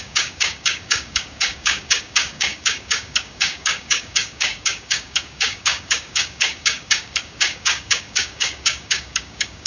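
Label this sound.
relays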